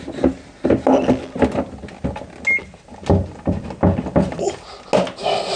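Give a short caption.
Plastic bidet seat being pushed and slid back onto its mounting plate: a run of knocks, clunks and scraping as it is shoved into place to lock, with three short high beeps among them.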